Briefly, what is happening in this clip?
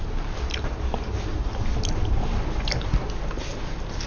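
Close-miked chewing and biting of Japanese food, with many small wet clicks and crunches.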